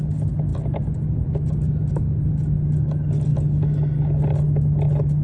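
Small clicks and light rattles as an RC helicopter's main gear and drivetrain are handled and turned by hand, over a steady low hum.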